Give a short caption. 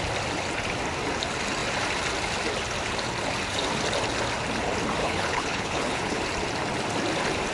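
Stream water flowing steadily, an even rushing noise.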